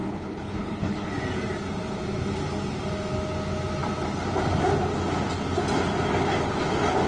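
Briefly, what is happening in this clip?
Heavy diesel engines of a Doosan DX380LC excavator and a Komatsu HM400 articulated dump truck running steadily, with the excavator's hydraulics rising and falling in pitch as it digs, and a few knocks of rock in the bucket.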